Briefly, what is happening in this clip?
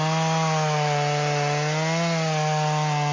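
Stihl MS250 two-stroke chainsaw running at full throttle while bucking a cherry log into firewood. Its pitch sags and recovers as the chain bites into the wood.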